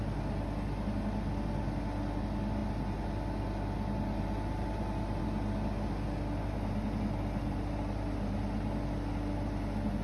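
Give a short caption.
Skid steer engine running steadily, driving a hydraulic cement mixer attachment that is churning cob (wet clay and straw).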